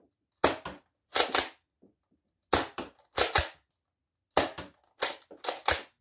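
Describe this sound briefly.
Nerf foam-dart pistol being primed and fired over and over: a string of sharp plastic clacks, mostly in quick pairs, with short pauses between the groups.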